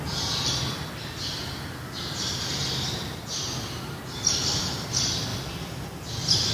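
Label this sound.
bird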